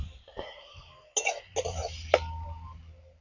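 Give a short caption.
A person coughing a few times in short bursts.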